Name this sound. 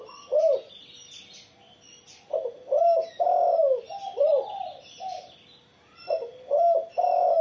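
dove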